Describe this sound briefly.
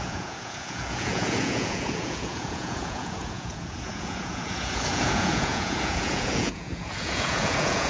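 Sea waves washing on the shore, with wind rumbling on the microphone.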